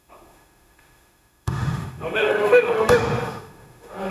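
Players calling out in a gym from about halfway through, with a basketball bouncing on the floor and a sharp bang a little after three seconds in.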